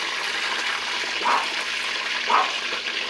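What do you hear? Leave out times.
Pieces of pork leg sizzling as they are lowered one by one into hot lard in a thick aluminium pot, a steady hiss of deep-frying while each piece is held in the tongs to sear so it does not stick. About six short sharp clicks sound through it.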